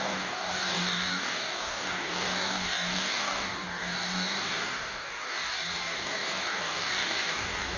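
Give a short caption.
LG CordZero cordless stick vacuum running on carpet, its powered nozzle's brush roll agitating the pile: a steady motor whine over a low hum.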